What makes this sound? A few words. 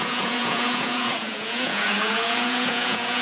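car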